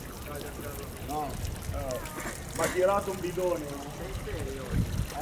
Carpiano (MI), Church square, Italy - the fountain of the church square
water droppings by the fountain of the main square